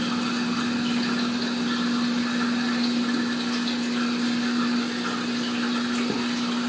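Steady low hum with an even hiss of running water, from a small water pump running.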